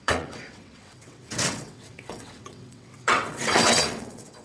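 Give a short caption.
Metal clanks and knocks from a molding flask being knocked apart and a fresh casting shaken out of the molding sand. About ten sharp clanks are spread through.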